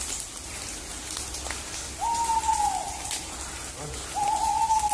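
An owl hooting twice: two steady hoots, each just under a second long and dropping slightly in pitch at the end, about two seconds apart, over a few light ticks.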